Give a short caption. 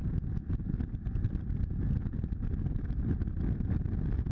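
Motorcycle riding at highway speed, heard through a bike-mounted action camera: a steady, deep rumble of wind on the microphone and engine noise, unbroken throughout.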